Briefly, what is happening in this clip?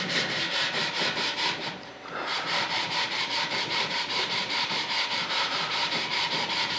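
Hand sanding with a sandpaper block on a filled model jet duct: quick, even back-and-forth strokes in three long runs with two short pauses.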